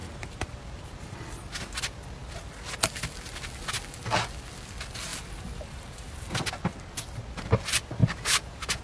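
Scattered light clicks and taps from an electric crepe maker and a thin crepe being handled on a wooden board, with a few sharper knocks about seven and a half seconds in.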